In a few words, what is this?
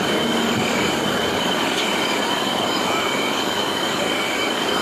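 crickets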